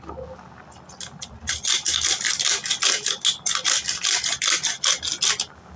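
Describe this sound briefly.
Pepper grinder being twisted over raw tuna steaks.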